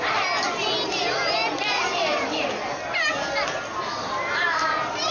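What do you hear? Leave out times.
Young children's voices chattering and calling out, several at once and high-pitched.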